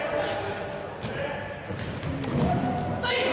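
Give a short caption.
Live futsal play in a large indoor hall: players and spectators shouting, with the thuds of the ball being kicked and struck on the wooden court.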